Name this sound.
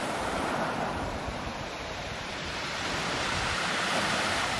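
ocean waves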